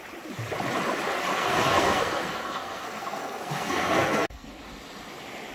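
Small waves breaking and washing against shore rocks, swelling and ebbing. About four and a half seconds in it cuts off abruptly to a quieter, steady hiss.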